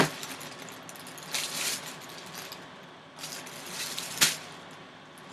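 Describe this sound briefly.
Handling noise from a full-size football helmet being turned in the hands inside its plastic bag: plastic crinkling in short rustles, with a few sharp clicks.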